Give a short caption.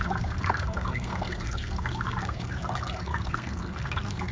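Water trickling and splashing steadily into a small garden pond.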